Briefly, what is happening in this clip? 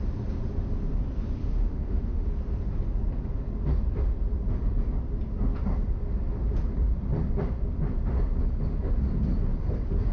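Class 717 electric train pulling away, heard from inside the carriage: a steady hum while it stands.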